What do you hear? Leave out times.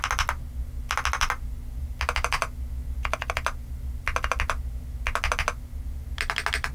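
Keystrokes on an MMStudio Class80R2 mechanical keyboard fitted with Gateron EF Grayish tactile switches and WUKDS 1970 KDA-profile PBT keycaps.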